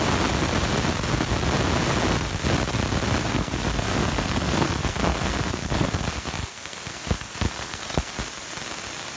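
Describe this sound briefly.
CNC plasma torch cutting 3/8-inch steel plate: a loud, steady hiss with crackling.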